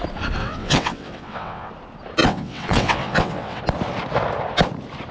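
A volley of about six shotgun shots at geese, the first about half a second in and the rest coming unevenly over the next four seconds.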